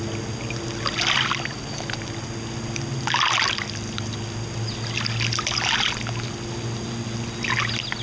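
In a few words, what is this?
lapping water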